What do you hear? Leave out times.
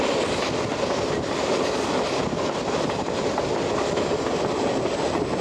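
Passenger train rolling along the track, heard from the outside of a coach: a steady rumble of wheels on rail with scattered clicks over the rail joints.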